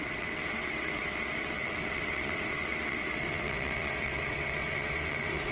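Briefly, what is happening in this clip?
1942 Cincinnati universal tool and cutter grinder running a thin saw blade through raw carbide: a steady high-pitched whine over a constant hiss, unchanging throughout.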